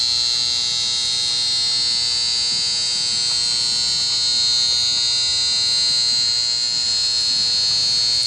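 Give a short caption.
Steady electrical hum and high buzz that does not change throughout, with no distinct hoofbeats standing out.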